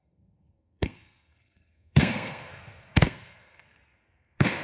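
Fireworks going off at night: five sharp, loud bangs about a second apart, each trailing off in a long echo. The first bang dies quickly and the later ones ring out longer.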